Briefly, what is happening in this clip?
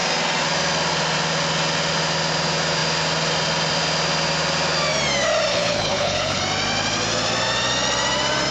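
Compact tractor driving a TFVJ forest mulcher with swinging forged-steel hammers: engine and spinning rotor running with a steady, many-toned whine.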